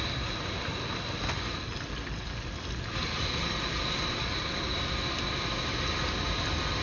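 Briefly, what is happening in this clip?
Seafood omelette batter deep-frying in oil in a cast-iron pan: a steady sizzling and bubbling.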